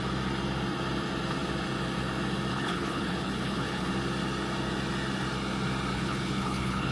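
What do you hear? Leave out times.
JCB backhoe loader's diesel engine running steadily.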